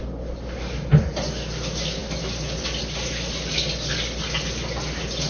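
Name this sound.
water tap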